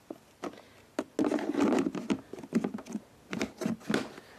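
Plastic tubs and lids being handled: a run of clicks, taps and scrapes of plastic, with a sharp snap a little after three and a half seconds in.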